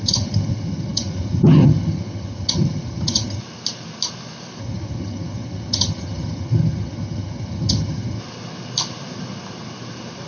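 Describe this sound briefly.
Computer mouse clicking irregularly, dozens of single clicks, as a clone stamp tool is dabbed over part of an image.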